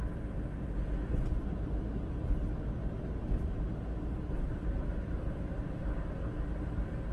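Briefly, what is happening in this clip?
Car cabin noise while driving at a steady cruising speed: a steady low rumble of tyres and engine, broken by a few brief knocks.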